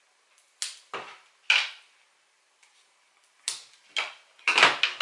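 Scissors cutting adhesive magnet tape: a series of short, sharp snips, with a quick cluster of them near the end.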